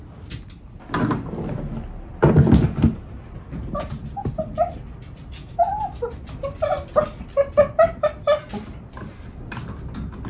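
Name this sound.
dog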